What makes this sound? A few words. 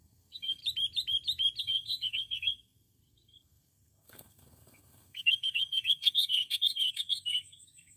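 bulbul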